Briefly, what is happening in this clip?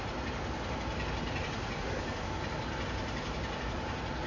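Locomotive running in the distance.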